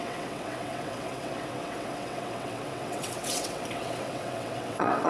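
Cognac poured from a small glass into a stainless pan of apples simmering in butter and brown sugar, a faint steady trickle and sizzle. About five seconds in there is a sharp clatter against the pan, and a second just before the end.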